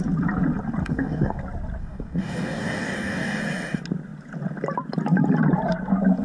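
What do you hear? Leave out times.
Scuba diver's breathing through a regulator, heard underwater through a camera housing.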